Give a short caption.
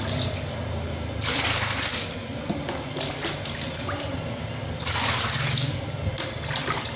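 Coconut milk poured from a plastic dipper into a wok.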